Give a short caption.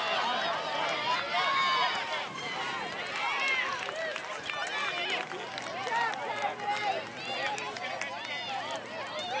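Many overlapping voices shouting and calling during a youth soccer game, continuous and loud with no distinct words.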